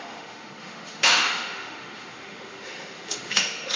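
Seated calf raise machine loaded with 40 kg of iron weight plates clanking down hard about a second in, followed by a brief ringing. Near the end come a few lighter metallic clinks from the machine.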